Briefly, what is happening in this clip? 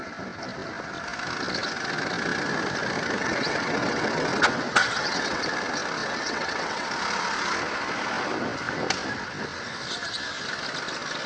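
Go-kart engine running under throttle from the driver's seat, its pitch rising and falling through the corners, with tyres squealing on the smooth track.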